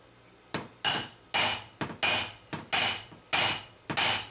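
A hand hammer strikes a SlapperTapper paintless dent repair tool held against a car door's sheet metal, knocking down a raised crown along the door's ridge. It starts about half a second in: a steady run of about seven sharp strikes, a little under two a second, each ringing briefly, with a few lighter taps between them.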